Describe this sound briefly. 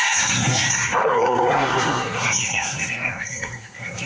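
Birds chirping.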